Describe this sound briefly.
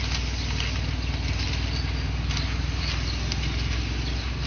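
Crinkling and crackling of a plastic window-tint film sheet being handled and smoothed against wet car window glass, over a steady low hum.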